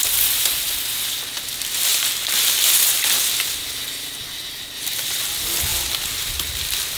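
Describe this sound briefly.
Grass and vegetation rustling and crackling as it is cut and handled, with many sharp snaps and clicks of stalks scattered through.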